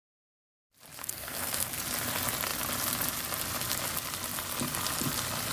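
Shredded cheese frying in a dry non-stick skillet on medium heat: a steady sizzle with small crackles as the cheese melts and browns at the edges. It cuts in suddenly about half a second in.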